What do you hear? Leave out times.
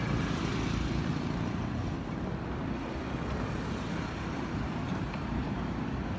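Road traffic on a dirt road: motorcycle and truck engines running past.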